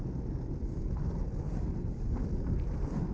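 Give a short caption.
Wind buffeting the camera microphone, mixed with the rumble of 110 mm triskate wheels rolling over asphalt.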